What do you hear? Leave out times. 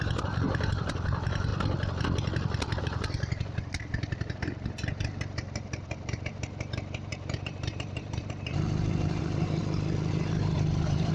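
Lawn tractor engine running under way.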